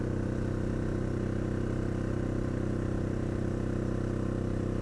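Can-Am Outlander XMR 1000's V-twin engine running at a steady, unchanging speed as the ATV moves along. The machine is in limp mode and running rough.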